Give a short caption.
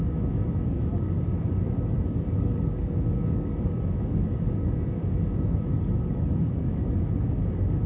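Airbus A320 cabin noise at a window seat over the wing on approach: a steady, low rush of engine and airflow noise with a faint constant hum.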